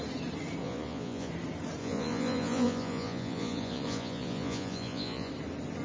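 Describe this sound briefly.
Steady buzzing of a honeybee colony in an opened hive, its frames densely covered with bees.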